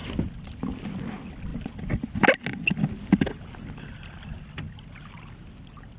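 Water sloshing at the side of a small aluminum boat as a lingcod is held in the water on a fish grip, with a few short, sharp sounds, the loudest about two seconds in.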